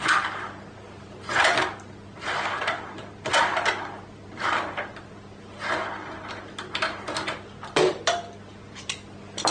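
Hand tap being turned and backed out of a brake caliper thread with a T-handle tap wrench: short rasping, scraping noises about once a second. A sharp metal clink about seven and a half seconds in, as tools are handled.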